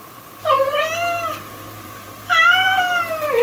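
Domestic cat meowing twice, the second meow longer and dropping in pitch at its end; a third meow starts right at the end.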